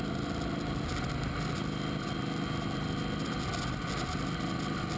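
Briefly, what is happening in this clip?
Triumph Speedmaster's parallel-twin engine idling steadily at a stop.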